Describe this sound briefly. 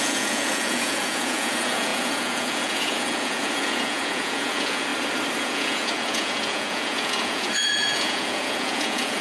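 Heavy engine lathe running under load, boring out the centre of a large toothed wheel: a steady mechanical running noise with a low hum throughout.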